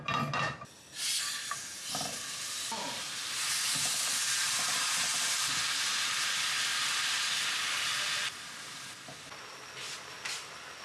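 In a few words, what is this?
frying meat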